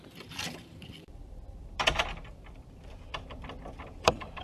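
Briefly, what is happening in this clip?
A wooden fence gate being worked open and shut: irregular clacks and knocks from its metal latch and frame, with footsteps on gravel and tools jangling.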